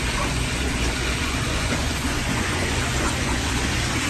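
Steady splashing hiss of water pouring from a pool's waterfall and fountain spouts, fed from the water line to top up the pool.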